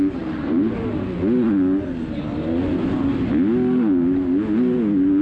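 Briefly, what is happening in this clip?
Onboard sound of a 250cc four-stroke motocross bike engine at race pace, its pitch climbing and falling again and again as the throttle is opened and chopped through the turns and over the jumps, with a couple of brief drops in level.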